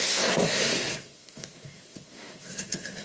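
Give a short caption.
A knife blade slitting the packing tape along a cardboard box's seams: faint scraping and scratching.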